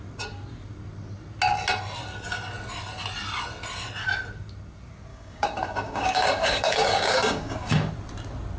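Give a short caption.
Steel ladle scraping and clinking in an iron kadai while hot fried tempering sizzles as it goes into a pressure cooker.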